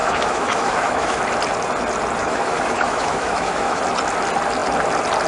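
Thick homemade barbecue sauce bubbling steadily as it simmers in a pan and is stirred with a spatula. It is reducing and nearly thick, close to done.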